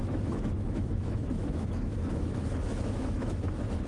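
Open safari vehicle driving on a dirt track, its engine running steadily under gusty wind buffeting the microphone.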